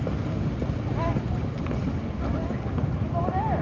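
Footsteps on brick paving, a string of short clicks, with faint voices in the background.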